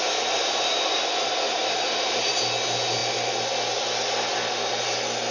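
Hercules 10-inch compact jobsite table saw running steadily with its blade spinning, ripping a pressure-treated 2x4 lengthwise.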